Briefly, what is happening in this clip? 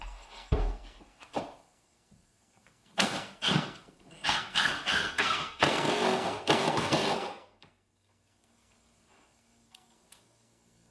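Cordless power drill running in bursts as slab wood trim is fastened to the wall: a flurry of clicks and short runs.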